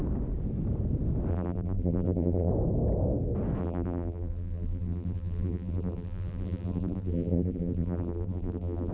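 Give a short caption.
Wind buffeting a GoPro action camera's microphone as a skier moves slowly downhill.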